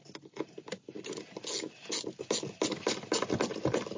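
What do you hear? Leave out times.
Ratcheting hand screwdriver clicking rapidly and evenly in long runs.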